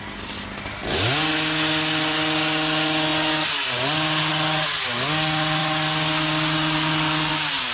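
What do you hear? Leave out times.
Stihl HS56C gas hedge trimmer's small two-stroke engine running at full throttle while cutting a shrub.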